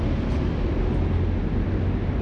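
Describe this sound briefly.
City street traffic with cars passing.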